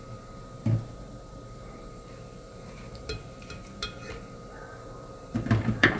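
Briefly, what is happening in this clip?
Small metal tongs and a knife clinking and knocking against a plastic colander and a glass blender jar as blanched tomatoes are peeled and moved into the jar.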